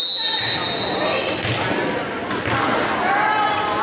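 Volleyball referee's whistle: one steady high blast of about a second and a half, authorizing the serve. Two dull thuds follow about a second apart, under gym voices.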